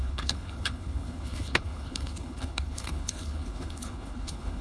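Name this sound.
metal parts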